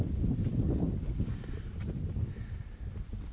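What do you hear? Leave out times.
Wind buffeting the microphone in uneven gusts, with boots crunching and clicking on loose rock and scree as a hiker climbs a rocky gully.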